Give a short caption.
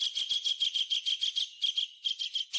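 Kingfisher call.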